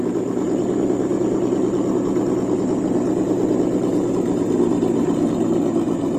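A steady, engine-like idling sound: a low hum under a rumble, swelling a little mid-way and starting to fade near the end.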